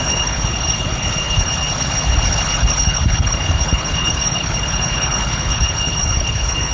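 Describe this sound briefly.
Wind rumbling on the microphone, with a few short low buffets, over an even wash and a thin, steady high-pitched whine.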